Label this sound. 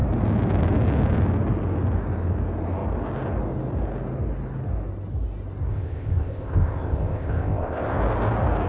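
jet engine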